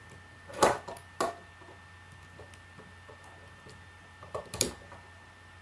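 K'nex plastic rods and connectors clicking as they are handled and snapped together: a few sharp clicks, in pairs about half a second in and about four and a half seconds in, and one more near the end.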